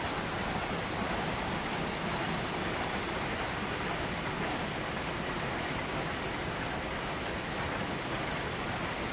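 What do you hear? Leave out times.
Sisal rope-making machine running, twisting and winding sisal rope: a loud, steady mechanical noise with no distinct beat.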